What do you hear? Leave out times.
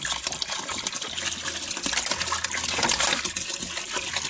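Water poured from a plastic bottle into a glass tank, running and splashing onto rock and gravel substrate as the tank is filled.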